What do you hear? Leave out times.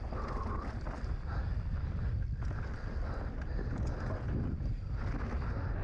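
Mountain bike descending an enduro trail at speed: wind noise on the microphone over the rumble of tyres on dirt, with frequent rattles and knocks from the bike on rough ground.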